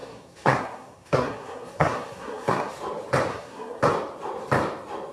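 Feet landing on a hard floor during high-knee raises: a steady beat of thuds, about three every two seconds, each with a short echo off the room's bare walls.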